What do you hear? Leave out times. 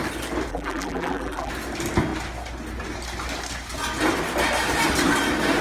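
Young terrier puppies vocalising as they play together.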